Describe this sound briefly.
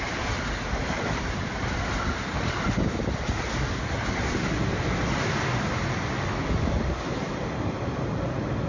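Amtrak passenger train's stainless-steel coaches rolling past on the rails: a loud, steady rumble of wheels with a few heavier knocks over the track, easing slightly as the train draws away.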